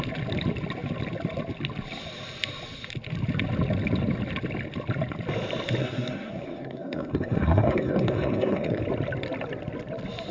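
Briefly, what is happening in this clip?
Scuba regulator breathing heard underwater through a GoPro dive housing.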